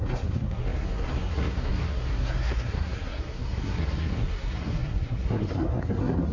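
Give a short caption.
Wind rushing over a mountain bike's camera microphone at speed, with tyres running on a dirt trail and many sharp rattles and knocks from the bike over bumps.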